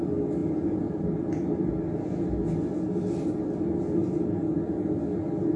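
Steady low hum of a ventilation fan in a small tiled room, with a few faint rustles on top.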